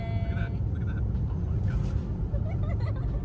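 A moving car's steady low road and engine rumble heard from inside the cabin. A drawn-out voice trails off in the first second.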